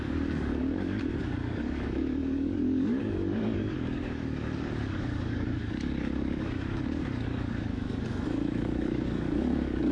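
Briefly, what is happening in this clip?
Dirt bike engine running on a trail ride, its pitch rising and falling continually with the throttle, over a steady rushing noise.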